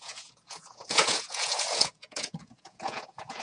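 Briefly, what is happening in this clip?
Foil wrappers of Topps baseball card packs being torn open and crumpled, in repeated bursts of crinkling and tearing separated by short pauses.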